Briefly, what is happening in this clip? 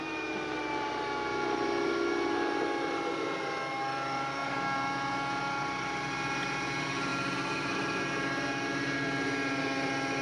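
Two-stroke O.S. MAX-55HZ glow engine and rotors of a JR Propo Vibe 50 NEX RC helicopter running at high head speed in flight, a steady high whine.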